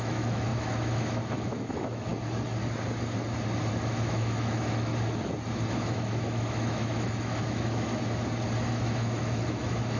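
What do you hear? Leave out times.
Steady low drone of a vehicle cruising on a highway, a constant engine hum mixed with tyre and road noise.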